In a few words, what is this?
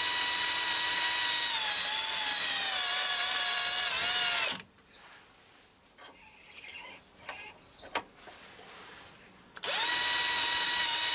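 cordless drill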